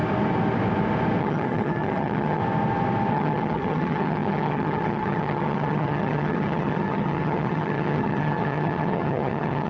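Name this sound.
electric train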